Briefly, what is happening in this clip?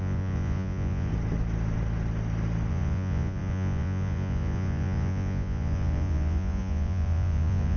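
Boat engine running steadily.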